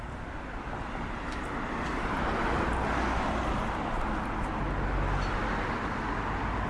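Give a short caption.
A motor vehicle passing along the street.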